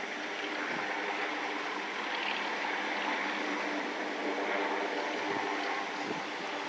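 Steady background noise with a faint, steady hum underneath.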